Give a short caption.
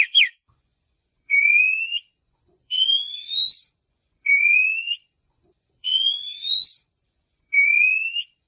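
Oriental magpie-robin (kacer) singing.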